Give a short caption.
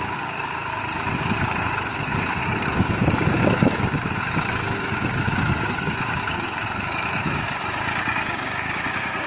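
Massey Ferguson 241 tractor's three-cylinder diesel engine running steadily.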